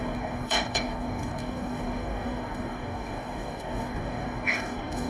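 A black serving bowl knocks twice against the rim of a glass mixing bowl about half a second in, as raw minced meat is tipped and scraped into it. A steady low hum runs underneath, with two short high chirps, one near the start and one about four and a half seconds in.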